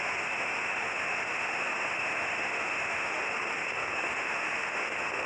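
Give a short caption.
Steady rush of a fast, swollen river running in whitewater rapids.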